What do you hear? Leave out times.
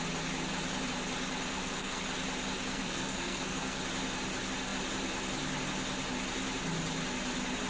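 Steady mechanical drone in the background.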